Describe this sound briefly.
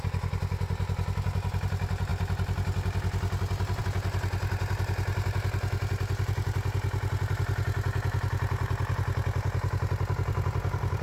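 Kawasaki Z650RS's 649 cc parallel-twin engine idling steadily with an even, rapid low pulse.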